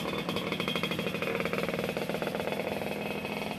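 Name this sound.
truck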